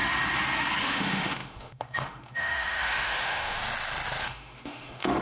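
Cordless impact driver with a long Phillips bit running in two bursts of about two seconds each, with a brief blip between them, backing out stubborn screws from the end cap of a metal-cased e-bike battery.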